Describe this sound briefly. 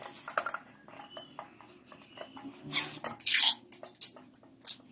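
Masking tape being pulled, torn and pressed onto a metal hurricane lantern: scattered papery crackles, rips and light handling taps.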